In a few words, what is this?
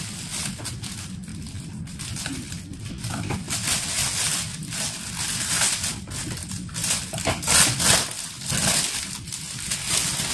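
plastic wrapping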